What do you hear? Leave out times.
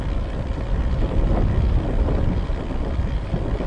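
Wind rushing and buffeting over the microphone of a bike-mounted camera while cycling along a road: a steady, uneven low rumble.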